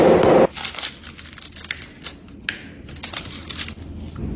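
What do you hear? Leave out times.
Small clicks and taps of tweezers and plastic makeup compacts being handled.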